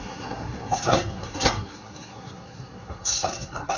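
Tram wheels clanking over the crossing rails of a tram junction: sharp metallic clacks about a second in and again in a quick cluster after three seconds, over the low rumble of the moving tram.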